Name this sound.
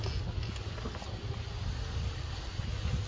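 wind noise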